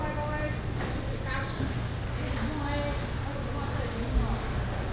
遊園路二段203巷1弄, Dadu Dist., Taichung City - the vendors are packing up
the vendors are packing up, in the Traditional Markets, traffic sound, Binaural recordings, Sony PCM D100+ Soundman OKM II
Taichung City, Taiwan